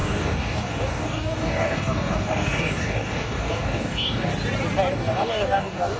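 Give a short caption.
Several motorcycle engines running at low speed in a slow-moving procession, a steady low rumble, with people's voices talking and calling out over it throughout.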